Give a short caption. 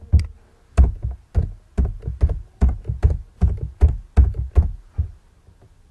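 Computer keyboard keystrokes.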